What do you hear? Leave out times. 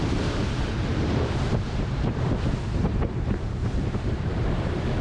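Steady wind buffeting the microphone of a moving boat, with water rushing past the hull underneath.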